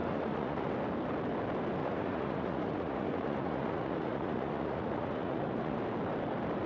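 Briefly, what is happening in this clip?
BMW R1150R motorcycle cruising at a steady speed: the boxer-twin engine running under a constant rush of wind on the handlebar-mounted camera, with no change in speed or revs.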